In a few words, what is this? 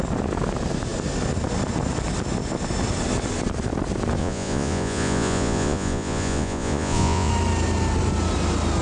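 ATV engine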